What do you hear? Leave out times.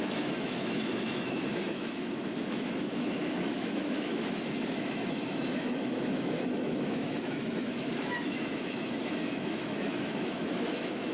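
BNSF double-stack intermodal freight train's cars rolling past steadily, a loud, unbroken rumble of wheels on rail.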